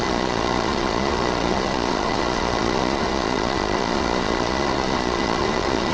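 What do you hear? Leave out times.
Automatic car wash machine running over the car, heard from inside the cabin as a loud, steady rushing rumble with a thin, steady high whine above it.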